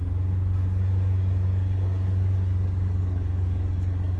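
Polaris Ranger side-by-side's engine running at a steady pace while driving, a constant low drone heard from the driver's seat.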